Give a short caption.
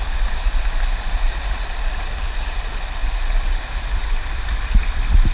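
Oak Creek running and gurgling over rocks in a shallow mountain stream, a steady rushing noise.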